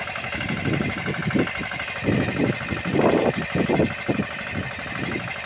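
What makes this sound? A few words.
tractor engine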